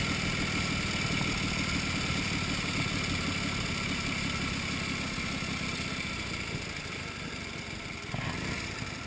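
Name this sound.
motorcycle engine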